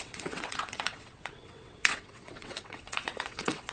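FedEx Pak mailer crinkling and rustling as hands pull and work it open, with irregular sharper crackles, the loudest about halfway through and another near the end.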